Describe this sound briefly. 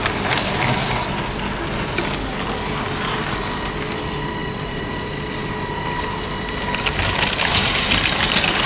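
Small electric motor of a Lego model train running.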